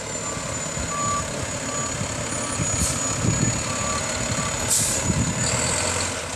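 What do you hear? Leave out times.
Heavy diesel garbage-truck engines running.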